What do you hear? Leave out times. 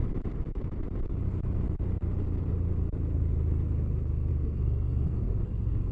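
Yamaha V Star 950's air-cooled V-twin running steadily at highway cruising speed, mixed with a constant rush of wind on the helmet microphone.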